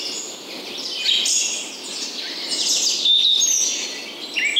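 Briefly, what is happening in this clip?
Forest songbirds chirping and singing: many short, high calls and trills from several birds overlapping, over a faint steady background hiss.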